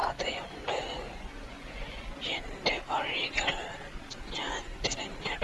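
A person whispering in short breathy phrases with hissing s-sounds, broken by brief pauses.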